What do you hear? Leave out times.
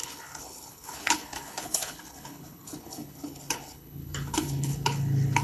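Red silicone whisk beating waffle batter in a white ceramic dish: quick, irregular soft taps and clicks against the bowl with a wet stirring sound, mixing the batter until no lumps remain.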